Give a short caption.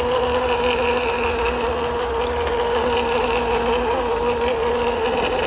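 Electric motor and gearbox of a radio-controlled scale crawler truck whining steadily, the pitch drifting slowly up and down with throttle, with a few scattered clicks.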